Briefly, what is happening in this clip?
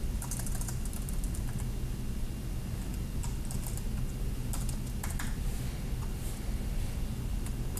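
Typing on a computer keyboard.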